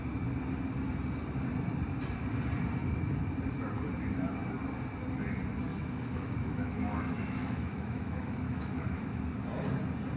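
Glassblowing furnace and glory hole running with a steady low rumble, and a few faint clinks of metal tools.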